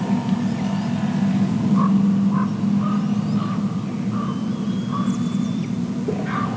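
A steady low motor drone, with a bird giving a string of short calls about twice a second from about two seconds in and a few harsher calls near the end.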